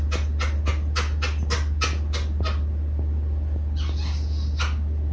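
Pet parrot making a fast run of short, evenly spaced clicking calls, about four a second, that stops about two and a half seconds in. A brief hiss follows, then one more short call.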